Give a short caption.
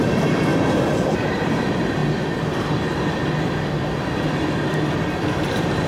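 Empty coal train's steel hopper cars rolling past at speed, the wheels clattering steadily over the rails.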